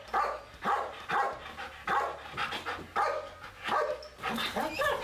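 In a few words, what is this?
dog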